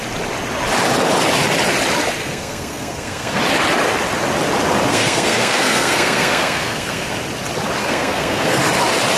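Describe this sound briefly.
Small waves breaking and washing up on a sandy beach.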